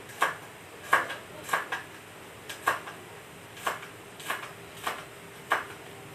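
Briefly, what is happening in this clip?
Kitchen knife slicing vegetables on a plastic cutting board: about a dozen separate knife strikes against the board, unevenly spaced, with short pauses between.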